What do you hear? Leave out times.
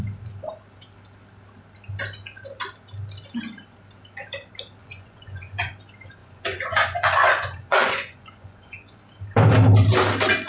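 Battered tempe mendoan frying in shallow oil in a wok, crackling with scattered short pops, the slices about done.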